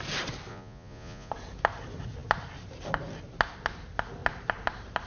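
Chalk writing on a blackboard: a quick run of faint, short taps and scratches as a stick of chalk strikes and drags across the board.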